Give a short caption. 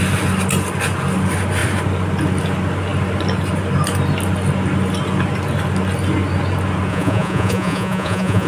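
Close-up wet chewing and squishy mouth sounds of someone eating bakso meatball soup with spinach.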